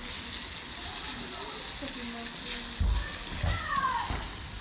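Garden hose spraying water onto a wet concrete yard, a steady hiss. A few low thumps about three seconds in.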